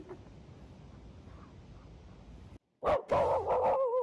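A dog barks loudly in a quick run of barks starting about three seconds in, the last drawn out into a falling yelp.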